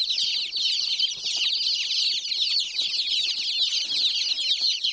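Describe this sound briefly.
A boxful of baby chicks peeping together in a dense, unbroken chorus of high, short chirps. Faint rustles and light knocks come from the cardboard box and the shavings as the chicks are lifted out.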